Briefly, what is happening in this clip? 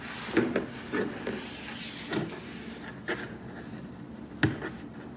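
Handling noise from a Nest Cam and its plastic window-mount stand being moved about on a desk.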